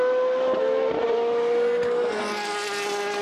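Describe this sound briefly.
Naturally aspirated V8 single-seater racing cars at full throttle on track.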